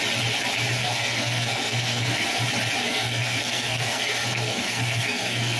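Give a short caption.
Seasoned beef neck bones sizzling steadily in a frying pan, with a low pulsing hum underneath.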